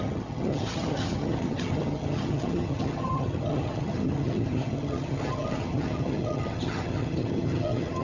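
JR 103 series electric commuter train running, heard from inside the driver's cab: a steady low hum of the motors and running gear, growing slightly louder, with scattered clicks of the wheels over rail joints.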